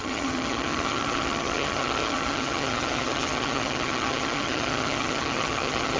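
A fan coming on at the very start and then running steadily: an even rush of air with a steady low hum.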